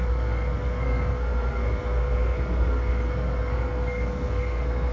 Noisy refrigerator with sound machine playing crickets
I stayed in a studio apartment hotel in Philadelphia and the refrigerator that was in the kitchen (which was essentially also the bedroom) was noisy all night. I attempted to play the sounds of night crickets on a sound machine to "cover it up" to no avail.
The result is what sounds like (maybe) a noisy humming air conditioner on a hot summer night.
machine, conditioner, machinery, air, machine-hum, night, crickets, field-recording, insects, refrigerator, summer